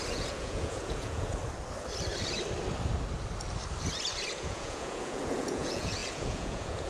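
Wind buffeting the microphone over sea surf, with a brief hiss of water about every two seconds.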